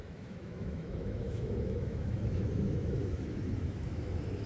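Low rumble of a distant jet aircraft, swelling about a second in and holding steady.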